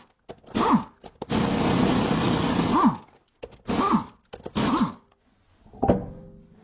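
Cordless impact wrench run in short bursts on a car wheel's lug nuts, each burst whirring up and winding down, with one longer burst of about a second and a half near the middle. A single sharp knock comes about five and a half seconds in.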